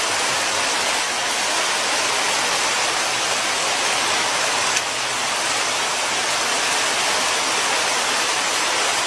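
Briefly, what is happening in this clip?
Heavy tropical downpour with thunder. Several loud low rumbles come first.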